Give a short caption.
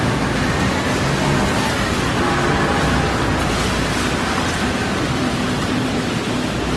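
Steady city road traffic noise: a continuous hiss of passing vehicles with a low engine hum underneath.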